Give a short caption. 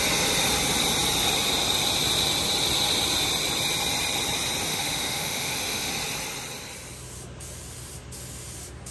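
Carbureted engine running in the bus's engine bay, with a hiss of water spraying from its hose-flushed cooling system.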